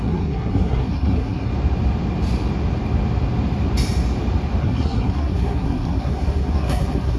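Interior running noise of an MTR A-Train electric multiple unit: a steady rumble of wheels on rail with a faint steady whine. A few short sharp clicks and squeaks come through in the second half.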